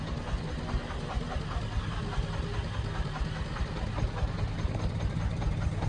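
Komatsu mini excavator's diesel engine running steadily at an even low pitch as the machine swings its arm and bucket.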